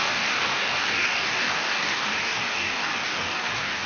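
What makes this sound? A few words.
crowd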